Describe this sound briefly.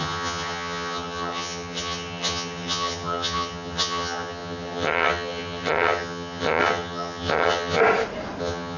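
Chef's knife slicing zucchini into strips on a wooden cutting board.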